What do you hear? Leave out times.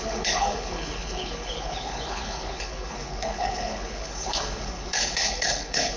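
Sharp metallic clicks of pliers working on a ceiling fan's wiring.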